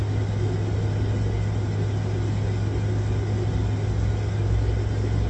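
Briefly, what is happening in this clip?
A steady low machine hum over an even background hiss, unchanging throughout.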